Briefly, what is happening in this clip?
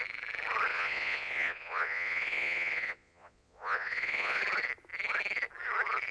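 Several pool frogs (Rana lessonae) calling against one another in overlapping runs: drawn-out territorial calls like a cowboy's 'ouais', interspersed with mating calls.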